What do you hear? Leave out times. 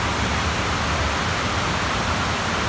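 Waterfall: the steady rush of falling water, an even hiss that does not change.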